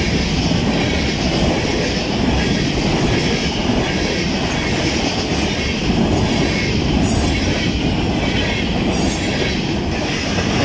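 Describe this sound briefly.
Freight train's hopper cars and boxcars rolling past close by.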